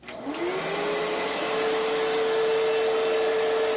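Fantom Fury upright vacuum cleaner switched on: after a click, its 10-amp motor spins up with a rising whine that levels off within about a second, then runs steadily.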